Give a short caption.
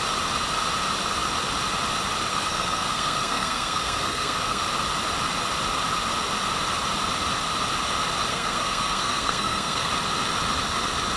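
Rain-swollen muddy stream pouring over a stepped concrete weir: a steady, unbroken rush of water.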